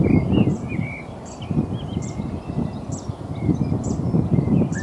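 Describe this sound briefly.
Small songbirds chirping and trilling in quick, overlapping calls over a low, uneven rumbling background noise.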